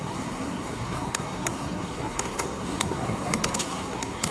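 E-bike riding over pavement: a steady rumble of tyre and road noise with a faint steady whine, broken by irregular sharp rattling clicks that come thicker near the end.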